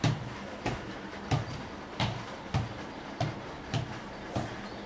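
Soccer ball juggled with bare feet: a steady run of about nine taps, one roughly every two-thirds of a second, each with a short room echo.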